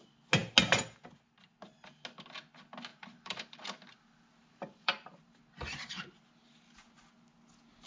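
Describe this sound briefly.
Knocks, clicks and scrapes of parts being handled as the belt-sanding assembly is worked loose from a Ridgid oscillating belt/spindle sander. The sander is switched off.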